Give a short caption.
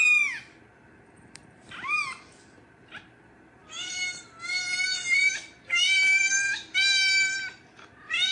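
A cat meowing over and over: a long run of short, high meows, each rising and falling, in quick succession with only brief pauses.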